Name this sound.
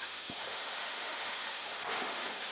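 polar bear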